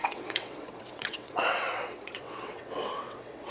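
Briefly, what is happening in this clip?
Close-up mouth sounds of a person eating spicy buckwheat noodles: chewing with sharp wet clicks.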